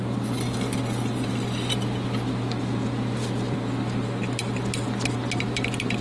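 Small metallic clicks and ticks from gloved fingers handling a combination square's cast-iron head and turning its knurled lock nut. They start about four and a half seconds in as a quick, irregular run over a steady low hum.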